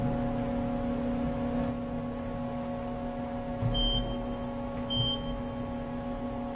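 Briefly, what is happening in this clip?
Steady hum of a Haas CNC vertical mill running a spindle-probe cycle.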